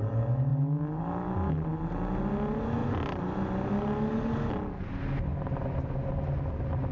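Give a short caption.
Tuned BMW 335i (F30) turbocharged straight-six accelerating hard.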